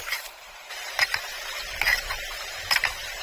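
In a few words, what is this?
water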